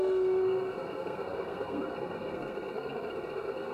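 Two-tone diesel horn from a model Class 53 locomotive, a higher note then a lower one, ending about half a second in. A steady hum follows.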